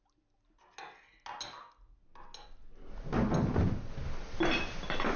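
Dishes and cutlery clinking and clattering. It starts faintly after a second of silence and gets busier and louder from about halfway through.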